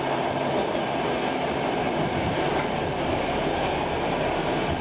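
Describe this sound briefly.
Steady running noise heard inside a Class C10 electric train at speed: an even rumble and hiss of the wheels on the rails, with no pauses or changes in level.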